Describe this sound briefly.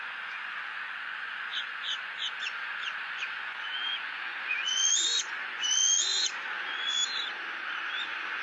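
Bald eagles calling.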